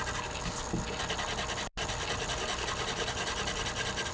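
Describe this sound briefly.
Colored pencil scratching on paper as a drawing is shaded in, faint over a steady hiss.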